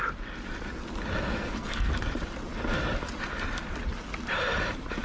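Mountain bike rolling over a dirt trail: tyre and trail rumble with knocks, wind noise on the microphone, and a hissing surge about every second and a half, loudest at the very start.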